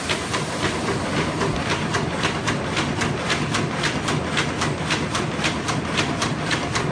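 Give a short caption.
Paper carton erecting machine running: a steady motor hum under rapid, even mechanical clatter.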